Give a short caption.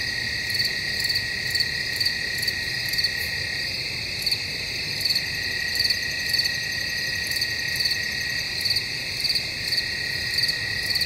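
Night chorus of crickets and other insects.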